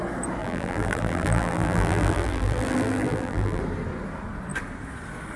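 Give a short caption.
Road traffic.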